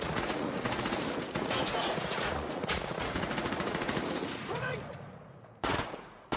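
Automatic rifle fire in a gunfight. Dense rapid fire for about five seconds fades out, followed by a short burst about five and a half seconds in and another burst near the end.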